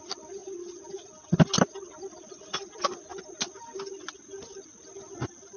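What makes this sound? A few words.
gas hiss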